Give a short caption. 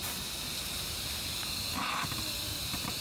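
Firework smoke bombs hissing steadily as they pour out smoke.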